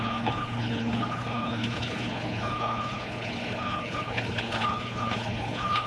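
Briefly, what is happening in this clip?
Compact track loader's engine running under load as it pushes through felled brush, its reversing alarm beeping steadily.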